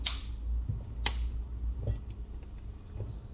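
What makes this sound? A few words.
smartphone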